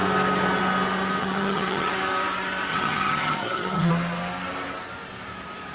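Blade mCP X BL micro RC helicopter in flight: the brushless motor and spinning rotors give a steady buzzing hum with a thin high whine. It fades as the helicopter flies off, with a brief louder, lower note about three and a half seconds in.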